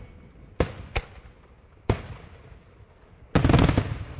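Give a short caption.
Daytime aerial fireworks shells bursting in a long string of sharp bangs, each with an echoing rumble. Quick, lighter bangs come first.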